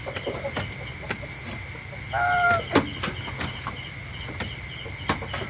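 Domestic hen on its night roost giving one short, soft call about two and a half seconds in, over a steady high-pitched hum and a few faint clicks.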